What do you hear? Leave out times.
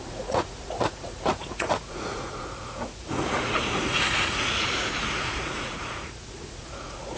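Close-miked chewing and mouth sounds of a man eating beef intestine hot pot: many small wet clicks and smacks of chewing.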